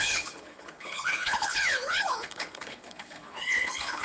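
High-pitched playful squeals and cries from young women: a short squeal at the start, one long swooping cry in the middle that dips and rises in pitch, and a brief high squeal near the end.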